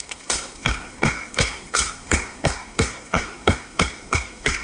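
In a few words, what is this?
knife chopping wood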